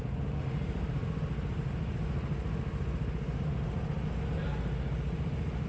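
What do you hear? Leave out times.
Go-kart engines idling steadily on the grid: an even low hum that holds the same pitch throughout, with no revving.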